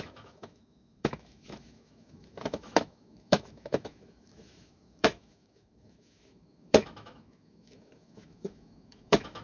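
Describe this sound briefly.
The plastic snap-fit clips of a Panasonic SR-SY106 IH rice cooker's outer casing click into place as the top cover is pressed down onto the body by hand. It is a string of sharp clicks at irregular intervals, over a dozen in all.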